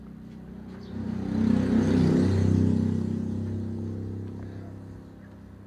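A motor vehicle passing by: its engine grows louder over about a second and a half, peaks, then fades away over the next few seconds.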